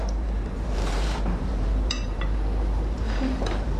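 Cutlery tapping and scraping on plates at a dinner table, with one sharp ringing clink of china or glass about two seconds in, over a steady low hum.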